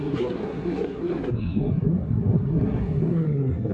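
Several motorcycle engines revving up and down together as a protest convoy rides slowly past, the pitches rising and falling over one another.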